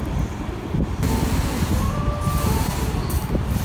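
Soldering iron working a stained-glass solder seam, the flux sizzling in a hiss that starts about a second in, over a steady low rumble of background noise.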